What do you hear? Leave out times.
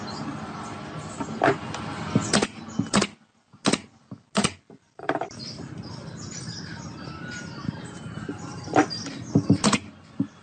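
Sharp wooden clicks and taps, about nine spread unevenly, as small wooden frames and strips are set down and fitted against each other, over a faint steady background.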